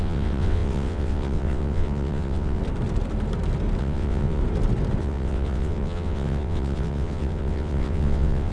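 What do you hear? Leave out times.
Steady low road and tyre rumble heard inside the cabin of a 2022 Lexus ES300h hybrid driving on wet pavement.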